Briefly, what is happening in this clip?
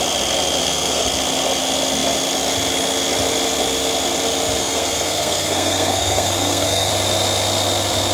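Harbor Freight angle grinder with a flap disc, running free on a speed controller at low speed: a steady high whine that climbs slowly in pitch and gets a little louder as the speed is turned up. It runs smoothly, without much vibration.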